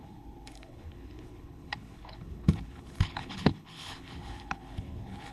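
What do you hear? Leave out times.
Rental quad roller skates being carried and handled, with rustling and scraping of clothing and the skates against the body. Several sharp knocks as the skates bump.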